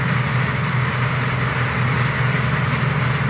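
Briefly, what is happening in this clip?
Claas Dominator 58 combine harvester running while harvesting, a steady drone of its engine and threshing machinery that grows slightly louder as the combine comes closer.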